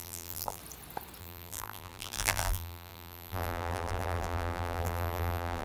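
Crinkling and crackling of a plastic sauce pouch being handled and squeezed, loudest about two and a half seconds in. About three and a half seconds in it changes abruptly to the steady bubbling and hiss of pasta simmering in cream sauce in a pot on a camping stove, with a low hum underneath.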